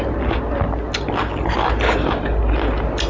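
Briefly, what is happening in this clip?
A person eating and chewing: biting into and crunching a cucumber slice.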